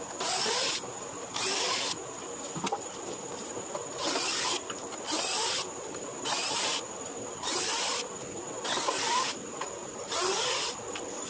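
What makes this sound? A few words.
drill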